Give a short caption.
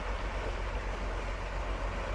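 Steady hum of small boat motors moving off across the water, over a constant rush of water and wake.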